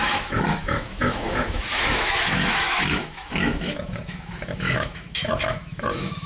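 Yorkshire pigs vocalizing in their pen: one loud call lasting about three seconds, then a run of shorter, quieter calls.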